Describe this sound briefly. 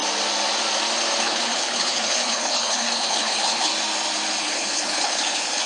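Altered semi truck's diesel engine running at full throttle under heavy load as it drags a weight-transfer sled, a loud steady noise.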